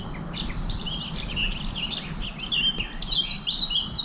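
Songbird singing from the riverbank trees: a run of quick chirping notes that comes thicker and louder in the second half, over low steady background noise.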